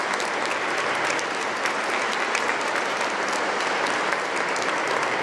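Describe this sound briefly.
A concert audience applauding: dense, steady clapping that holds at an even level throughout.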